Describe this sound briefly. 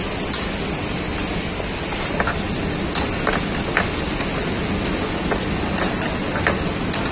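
Small bread gulab jamun balls deep-frying in a miniature metal pot, with a steady faint sizzle of the oil.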